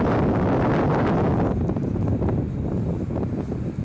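Wind buffeting the microphone, a loud irregular rumble that eases somewhat after about two seconds.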